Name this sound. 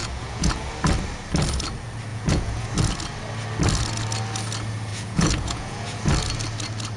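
steam engine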